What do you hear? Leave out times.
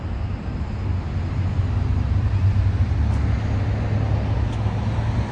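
Steady low rumble of a moving road vehicle, with a couple of faint clicks.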